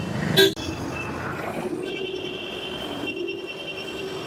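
Street traffic noise: a steady hum of vehicle engines and road noise. It drops out sharply for an instant just under a second in, then carries on evenly.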